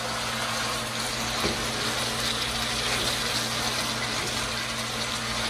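Diced potatoes frying in bacon grease in a skillet: a steady sizzle as they are stirred with a spatula, over a steady low hum.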